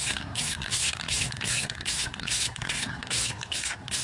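Aerosol can of Rust-Oleum matte clear enamel hissing in short spray bursts, about three a second, as a light clear coat goes onto the copper.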